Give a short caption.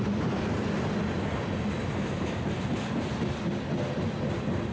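Freight train cars rolling past close by: container flatcars on steel wheels running over the rails in a loud, steady rumble and clatter.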